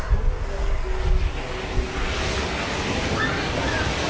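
Wind buffeting the microphone, with ocean surf washing in the background and swelling about halfway through.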